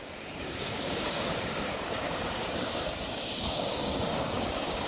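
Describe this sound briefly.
Ocean surf.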